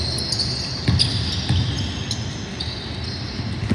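Basketball being dribbled on a hardwood arena court: a run of bounces about half a second apart, with a thin, steady high-pitched squeal heard alongside.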